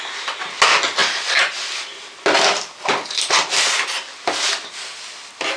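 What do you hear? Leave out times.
Cardboard parcel being opened: the box is handled and its packing tape pulled and cut with scissors, giving irregular bursts of scraping and rustling with a couple of sharp clicks.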